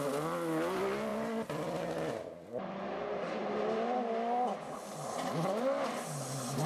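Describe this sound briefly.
Toyota Yaris WRC rally car's turbocharged 1.6-litre four-cylinder engine at full throttle on gravel, its pitch climbing through each gear and dropping at the shifts, with gravel noise from the tyres. Several passes are cut together.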